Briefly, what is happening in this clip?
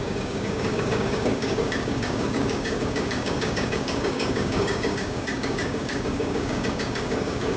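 Volvo 850 T5's turbocharged 2.3-litre inline-five engine idling steadily, with a dense fine ticking under an even hiss.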